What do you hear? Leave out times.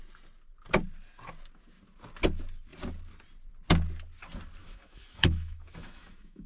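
A pickaxe striking dry, stony earth over and over as a cave is dug out.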